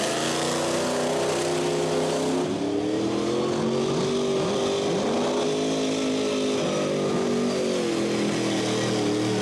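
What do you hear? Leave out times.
Lifted Chevrolet Silverado mud truck on tractor tires running hard through a mud pit. Its engine revs rise and fall in long swells over the noise of churning mud.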